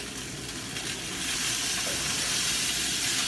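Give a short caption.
Mackerel frying in oil in a lidded wok.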